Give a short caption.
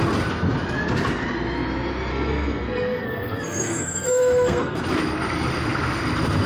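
Automated side-loading garbage truck at work.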